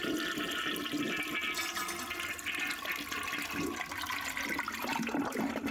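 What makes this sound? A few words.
toilet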